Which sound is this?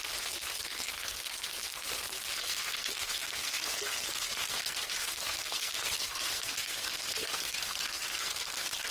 Sound effects > Natural elements and explosions
250710 20h26 Esperaza Place de la laïcité - NW edge -Close-up of Top of western fountain - MKE600
Subject : Recording the fountain from Place de la laicité in Esperaza. Here focusing on the top of the western tower. Sennheiser MKE600 with stock windcover P48, no filter. Weather : Processing : Trimmed in Audacity.
Shotgun-mic, Shotgun-microphone, 11260, Esperaza, close-up, FR-AV2, MKE600, July, Aude, Tascam, Single-mic-mono, MKE-600, Juillet, water, Hypercardioid, 2025, output, Sennheiser, Fountain